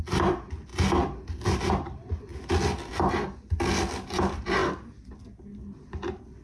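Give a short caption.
Kitchen knife chopping onion and green bell pepper on a wooden cutting board.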